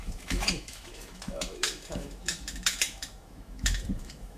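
Footsteps crunching over debris on a littered floor: an irregular run of sharp clicks and crunches.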